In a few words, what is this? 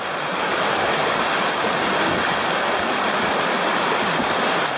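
rapids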